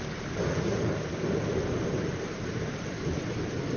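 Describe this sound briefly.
Heavy rain falling steadily.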